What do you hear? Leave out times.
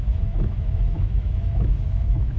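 Car driving slowly along a wet, flooded street, heard from inside the cabin: a steady low rumble of engine and tyres with a faint hiss of water under the wheels.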